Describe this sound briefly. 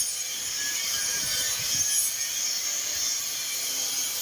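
Compressed-air paint spray gun spraying with a steady hiss of air and paint.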